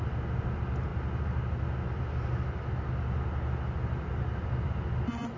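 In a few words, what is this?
ferry engine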